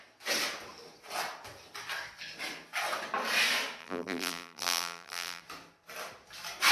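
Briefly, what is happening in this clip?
A cloth or sponge rubbed in quick, irregular strokes over a rough plastered wall, wiping it down before tiling.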